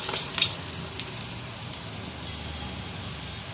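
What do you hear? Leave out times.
Moong dal balls deep-frying in hot oil.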